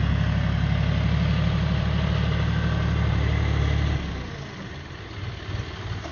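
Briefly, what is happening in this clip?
John Deere 5310 tractor's three-cylinder diesel engine running steadily and loud while the hydraulic front loader lifts a full bucket.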